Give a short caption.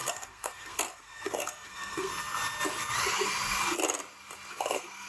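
Electric hand mixer running on high speed, its beaters whipping egg whites in a stainless steel bowl, with irregular clicks throughout. The whites are still soft and being beaten toward stiff peaks.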